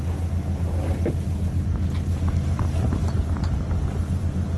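A steady low engine hum, with a few light taps and clicks.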